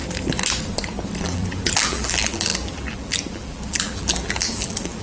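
Mouth sounds of a person eating soft vanilla milk pudding: licking it off a foil lid and tasting it, with wet smacks and clicks at irregular intervals.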